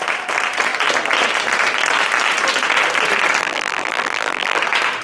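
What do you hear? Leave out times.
Audience applauding.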